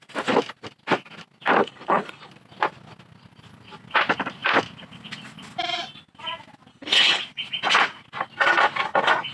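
Irregular sharp knocks and clatter of wooden boards being handled and set down, with a goat bleating briefly about five and a half seconds in.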